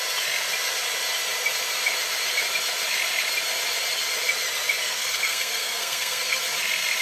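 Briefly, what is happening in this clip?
Small electric motors and gearboxes of an RC excavator whining as the boom, bucket and tracks move.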